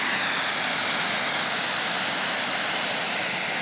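Small waterfall spilling over a stone dam into a pool: a steady, even rush of water.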